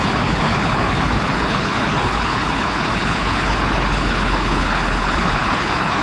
adjusting my recording position in relation to a curved concrete sea barrier